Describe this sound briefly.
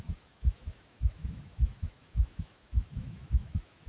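A human heart beating fast and pounding hard, at about 105 beats a minute.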